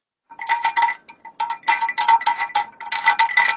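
Rapid, irregular clinking against a drinking glass, each strike ringing at the same pitch, like ice cubes rattled in a glass of cola.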